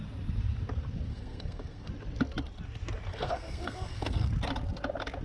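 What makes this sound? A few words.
wind noise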